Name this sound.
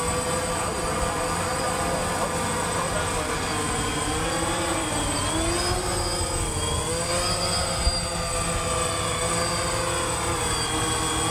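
drone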